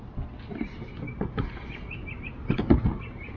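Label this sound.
plastic box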